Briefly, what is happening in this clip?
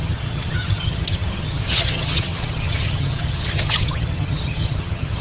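Low rumble of wind on the microphone.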